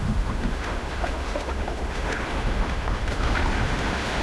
tuman, Keelung - Waves
waves, Sony PCM D50